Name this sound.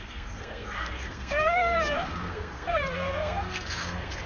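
puppy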